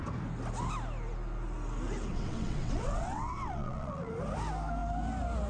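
Motors and propellers of a 6S five-inch iFlight Nazgul5 V2 HD FPV quadcopter whining in flight. The pitch sweeps up and down as the throttle changes, with sharp climbs about half a second in and a little past two and a half seconds in.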